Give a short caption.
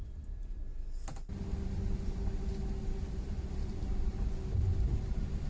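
Scania coach on the move: a steady low rumble of engine and road, with a faint steady whine.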